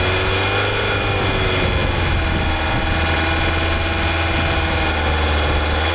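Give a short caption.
Diesel engine idling steadily while it runs on injector-cleaning fluid fed from a small bottle instead of the tank, during a cleaning of the injector circuit.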